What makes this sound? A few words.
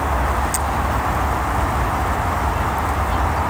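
road traffic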